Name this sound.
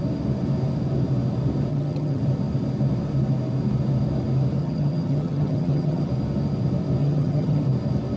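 machinery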